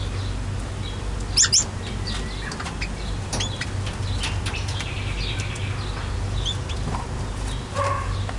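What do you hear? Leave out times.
Mixed aviary finches and small parrots chirping and calling on and off, with short high notes and a few sharp, loud calls, over a steady low hum.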